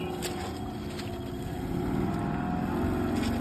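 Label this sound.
engine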